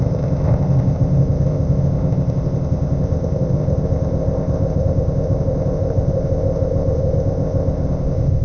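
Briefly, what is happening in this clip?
Outboard motor of an aluminium bass boat running steadily while the boat is underway.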